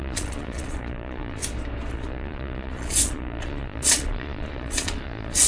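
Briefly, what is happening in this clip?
A small key-shaped backlock knife (a SOG Key-Knife) swiping again and again at a wrinkled cotton-fibre paper bill: about fifteen short, irregular hissing strokes. The blade cuts the crumpled bill poorly.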